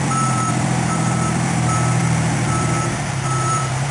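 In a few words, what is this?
backup alarm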